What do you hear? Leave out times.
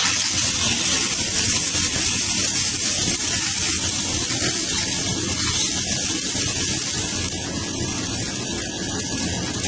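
Food frying in hot oil in a wok, a steady sizzle.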